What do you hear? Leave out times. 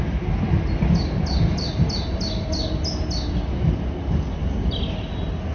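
Electric passenger train rumbling past at a distance, a steady low rumble. A songbird sings over it.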